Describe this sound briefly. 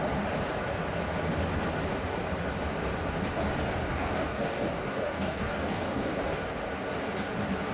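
Polish EN57-family electric multiple unit running at speed, heard from its cab: a steady rumble of wheels on the rails with some clickety-clack.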